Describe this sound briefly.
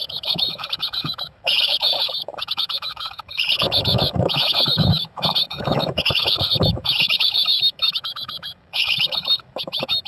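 Japanese tit nestlings, about 16 days old, begging for food in the nest box.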